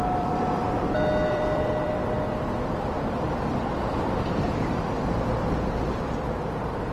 Marunouchi, Chiyoda-ku, Tōkyō-to, Japan - The chiming speaker at the exit of the Tokyo International Forum
Walking home we espied the most amazing building and went to check it out; very vast and boat-like it has an enormous lobby that seems to be open very late and something of a grand, sheltered thoroughfare. A speaker by one of the exits plays this rather calming yet inexplicable chiming sound, so I listened for a while enjoying the continuity of its recorded bell sounds with the ebb and flow of traffic on the road.